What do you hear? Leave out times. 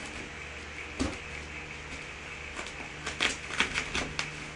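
Plastic parcel wrapping and bubble wrap crinkling and tearing as a parcel is cut open with scissors, in irregular bursts.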